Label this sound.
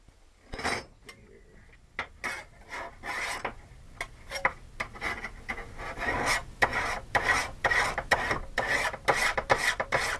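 file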